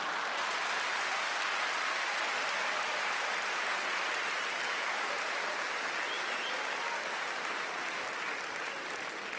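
A large seated audience applauding: the clapping swells up abruptly at the start, holds steady, and tapers off near the end.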